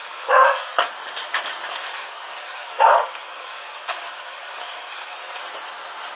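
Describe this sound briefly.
A dog barking repeatedly, in irregular runs of one to five short barks with pauses between.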